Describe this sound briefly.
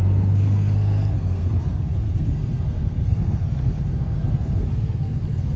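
Small fishing boat's engine running steadily, with water washing along the hull.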